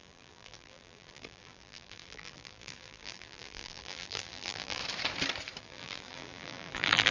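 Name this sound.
bird wings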